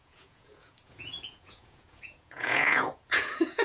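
A woman coughs once, then laughs in a few short bursts near the end. Faint chirps from caged pet birds come about a second in.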